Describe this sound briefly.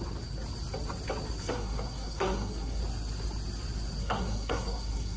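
Steady high-pitched drone of insects, crickets or similar, with a scattering of short sharp clicks and taps.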